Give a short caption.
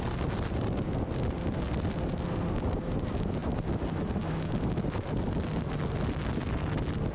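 Heavy wind buffeting on the microphone of a Kawasaki Ninja ZX-10R riding at road speed, with the bike's inline-four engine running underneath.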